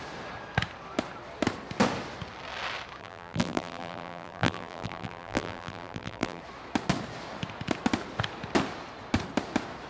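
Fireworks bursting: a rapid, irregular series of sharp bangs, several a second, with a brief hiss about one and a half seconds in.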